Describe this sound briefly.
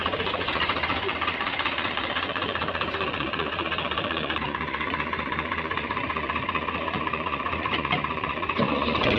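Swaraj 855 FE tractor's diesel engine running steadily with a fast, even knocking beat.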